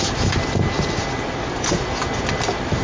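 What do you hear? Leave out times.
Colored origami paper rustling and crinkling as it is folded and creased by hand.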